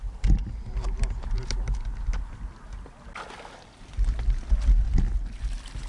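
Wind buffeting the microphone in gusts. Near the end there is a hiss of water draining from a wet mesh keepnet as it is lifted out of the water.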